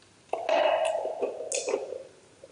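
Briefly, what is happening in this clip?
Clicks and knocks of altar vessels and objects being handled and set down on the altar, some with a brief ring.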